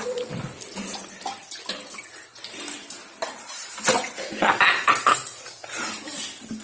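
Water splashing and sloshing in a plastic bucket as a hand moves among live fish in it, in irregular bursts that are loudest about four and a half seconds in.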